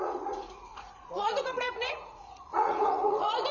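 Loud, high-pitched, strained shouting in a heated street argument, in a few outbursts with short gaps between them, recorded on a phone.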